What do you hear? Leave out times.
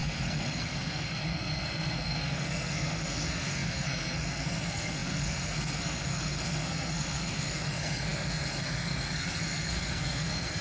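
Northrop F-5 jets' twin J85 turbojet engines idling on the ramp.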